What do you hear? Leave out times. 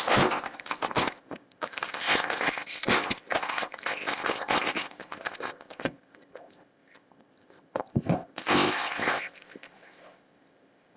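Foil trading-card pack wrappers being torn open and crinkled, one pack after another.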